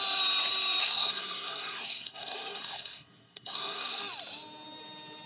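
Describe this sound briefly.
Small electric motors of a toy remote-control excavator whirring in a series of runs as the boom and bucket are worked.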